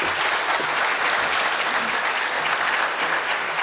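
Audience applauding steadily at the close of a speech.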